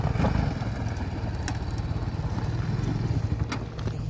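BMW motorcycle engine running at low revs with a steady pulsing rumble as the bike crawls over rocky dirt, with a couple of sharp clicks, once early and once near the end.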